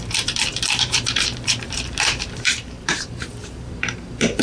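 Small Phillips screwdriver tightening a screw in the Sonoff Basic's terminal block to clamp a mains wire: a run of small irregular clicks and scrapes of metal on the screw and the plastic case, with a few sharper clicks about two seconds in and near the end.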